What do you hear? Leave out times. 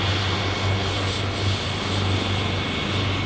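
Leonardo AW139 helicopter running on the ground at taxi power: its twin Pratt & Whitney PT6C-67C turboshaft engines give a steady high turbine whine over a constant low rotor hum and the rush of the main rotor.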